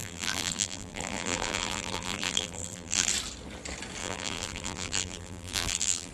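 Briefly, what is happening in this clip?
Hard harp snail shells clattering against each other and a plastic colander as they are lifted out of water and dropped in, with dripping and splashing, in irregular knocks.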